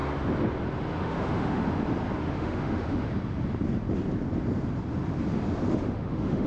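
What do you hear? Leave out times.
Car driving along a road.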